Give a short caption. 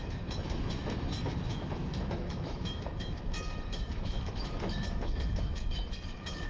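Freight train of covered hopper cars rolling past with a low rumble and clickety-clack, while the crossing's pair of teardrop bells ring rapidly.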